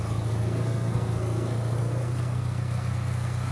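Chevrolet Monza's four-cylinder engine idling steadily, running again after the distributor's broken pickup-coil connection was repaired.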